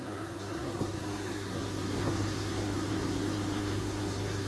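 Small disc-shaped Bedee nano aquarium air pump running with a quiet, steady hum. There is a single light tick about a second in.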